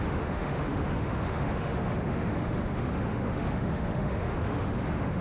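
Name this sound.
scooter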